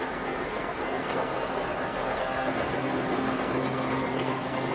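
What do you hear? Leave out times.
Arts Way Model 425 grinder-mixer running, driven by a tractor: a steady, even mechanical hum of the engine and the turning machinery, with no change in speed.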